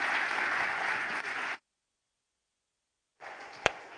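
Audience applauding, cut off abruptly a little under two seconds in, then total silence. Near the end, faint room noise returns with two sharp knocks.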